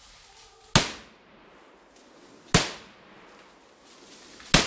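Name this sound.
rifle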